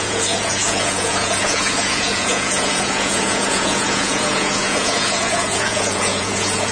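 Aquarium water pump running, with a steady low hum under the constant rush and splash of circulating water.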